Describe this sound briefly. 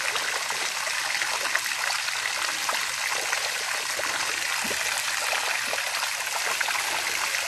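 Small pond fountain throwing jets of water that splash steadily onto the pond surface, an even splashing hiss.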